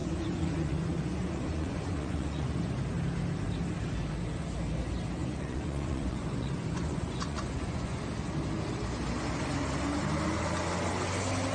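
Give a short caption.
Steady road-traffic rumble, with the engines of passing vehicles rising and falling now and then.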